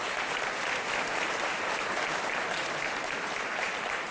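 Audience applauding: many hands clapping together at an even strength.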